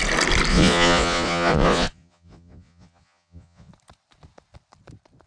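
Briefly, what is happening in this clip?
Water running and trickling down a wet hiking trail, with a few footsteps on wet rock.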